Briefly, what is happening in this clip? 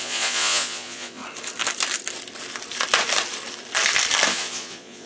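Plastic bubble wrap crinkling and crackling in irregular bursts as it is slit with a knife and pulled open by hand.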